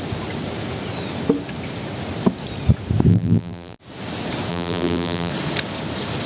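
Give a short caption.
Insects trilling in the mangroves.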